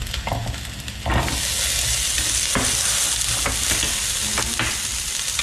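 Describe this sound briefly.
Diced bell peppers and peas hitting hot chilli oil in a frying pan.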